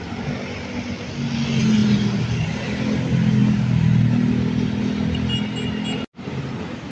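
Busy street traffic: the engines of a box truck, vans and motorcycles running and pulling past close by, loudest in the middle. The sound breaks off for a moment near the end.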